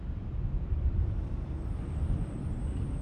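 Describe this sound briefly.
Steady low rumble of road traffic.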